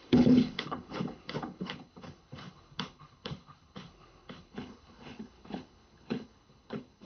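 A plywood box set down with a loud wooden thump on a workbench, followed by a run of lighter wooden clicks and knocks, about three or four a second, fading out, as wooden cauls and bar clamps are fitted around it.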